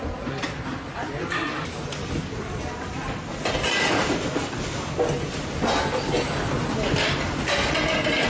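Large wheeled bins rolling across a tiled floor: casters rumbling with several sharp knocks and clatters, the loudest about three and a half seconds in. Faint voices underneath.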